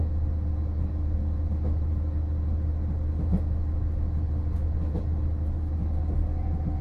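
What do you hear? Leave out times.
KiHa 48 diesel railcar running, with a steady low engine drone.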